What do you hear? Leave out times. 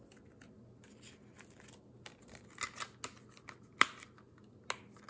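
Plastic Blu-ray case and its clear plastic wrapper being handled: soft crinkling with a few sharp plastic clicks.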